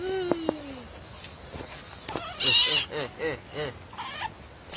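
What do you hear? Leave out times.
Young pet otter squeaking and chirping in a run of short, high calls, some sliding down in pitch.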